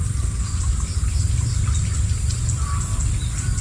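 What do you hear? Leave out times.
Outdoor ambience by a small ditch: a steady low rumble under a continuous high-pitched insect drone, with faint scattered ticks.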